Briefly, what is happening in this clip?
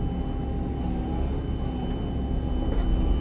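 Cat 305E2 mini excavator's diesel engine and hydraulics working, heard from inside the cab.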